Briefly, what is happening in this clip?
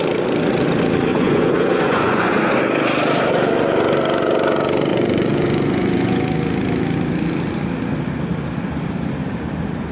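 Small engine of a miniature car on a track, running with its pitch rising and falling as it drives round.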